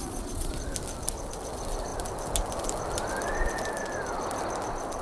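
Crackling campfire, with a fast, even high-pitched chirping like insects and a few slow, rising-and-falling whistling tones over it.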